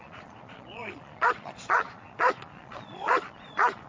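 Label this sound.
dog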